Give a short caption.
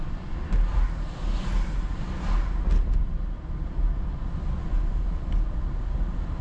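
Steady in-cabin road noise of a moving car.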